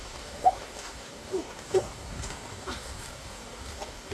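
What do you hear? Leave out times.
Water splashing as a large catfish is wrestled by hand in a shallow stream.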